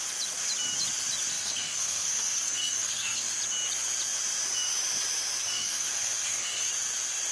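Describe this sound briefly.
Outdoor birdsong ambience: small birds calling in short notes repeated at an even pace, over a steady high-pitched hiss that slowly swells and fades.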